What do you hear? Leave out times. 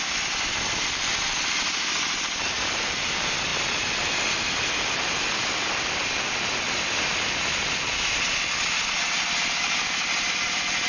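Sawmill band saw running steadily while ripping a sengon log into boards.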